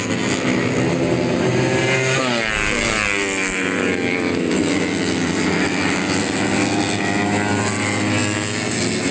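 Several tuned 150cc four-stroke underbone race motorcycles running flat out at high revs, their engine notes overlapping as they go past. The pitch sweeps down about two and a half seconds in as bikes pass by.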